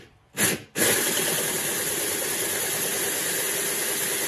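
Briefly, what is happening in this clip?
DeWalt cordless drill with a 3-inch hole saw cutting through a cured fiberglass-and-resin mold shell.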